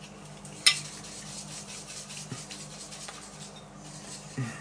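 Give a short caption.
A metal fork clinking and scraping on a plate: about five short, sharp clinks scattered through.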